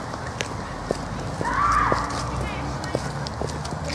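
Footsteps and scattered sharp clicks on a park path, with one short raised voice call about halfway through that rises then falls in pitch and is the loudest sound.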